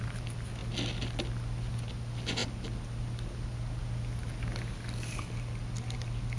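Soft, scattered rustles and small ticks of gloved fingers handling a differential micrometer head and setting it down, over a steady low electrical hum.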